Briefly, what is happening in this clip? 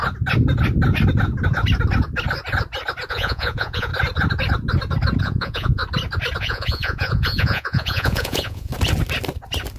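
A partridge calling in a fast, continuous run of repeated notes.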